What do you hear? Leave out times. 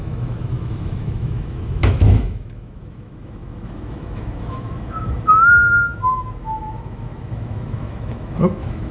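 An interior door being handled: a latch click.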